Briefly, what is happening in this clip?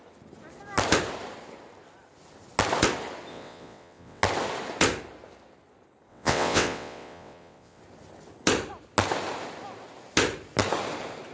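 Multi-shot aerial firework cake (a 'fireshot') firing.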